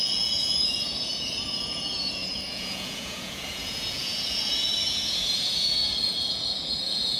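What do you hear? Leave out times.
Express train of LHB coaches rolling out and away along the track, wheels rumbling on the rails.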